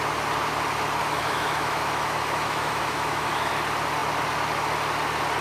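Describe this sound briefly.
Fire truck's diesel engine running steadily close by, a constant low hum.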